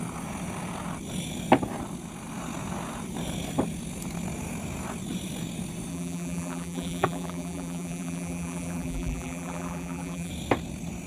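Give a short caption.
Handheld gas blowtorch burning steadily as it scorches the edges of pine boards, with a few sharp knocks now and then.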